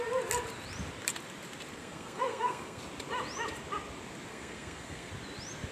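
Short pitched animal calls, one near the start and a cluster about two and a half to four seconds in, with a high rising chirp repeating every two to three seconds and a few sharp clicks.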